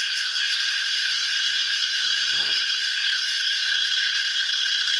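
Cicada calling at close range: a loud, continuous high-pitched buzz. About five pulses half a second in its top notes fade out about half a second in, leaving a steady drone.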